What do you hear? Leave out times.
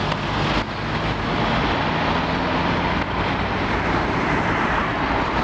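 Heavy diesel lorries and other traffic driving round a roundabout: engines pulling under load over steady tyre noise.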